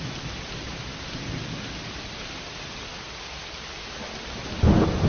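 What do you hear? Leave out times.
Steady rain falling.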